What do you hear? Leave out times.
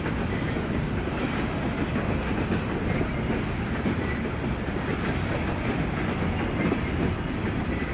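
CSX freight train with GE diesel locomotives rolling past: the engines run with a steady low sound over the wheels' clicking on the rails.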